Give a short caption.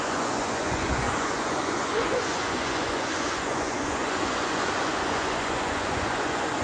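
Steady rushing of a small river cascading over rocks, with occasional wind buffeting the microphone.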